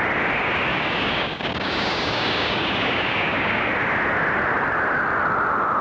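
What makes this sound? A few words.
rushing noise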